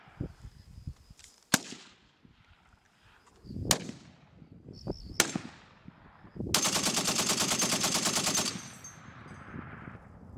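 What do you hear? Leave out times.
Automatic firearms firing in full-auto bursts.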